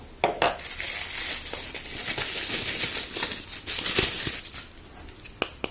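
Bubble wrap crinkling and rustling for about four seconds as a plastic wheel center cap is pulled out of it by hand. It opens with two sharp clicks and ends with a few light clicks.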